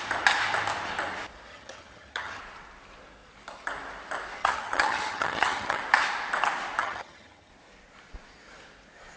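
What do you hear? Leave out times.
Table tennis rallies: the ball clicking back and forth off bats and table in quick runs of strikes, several separate points with short pauses between them, the clicks ringing in a large sports hall.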